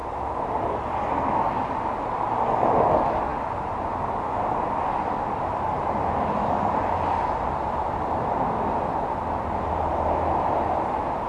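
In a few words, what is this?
vehicle noise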